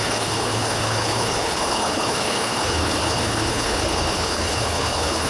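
Steady rush of a river's flowing water, with a continuous high trill of crickets singing over it.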